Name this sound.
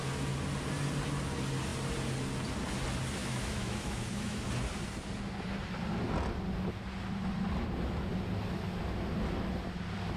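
outboard engine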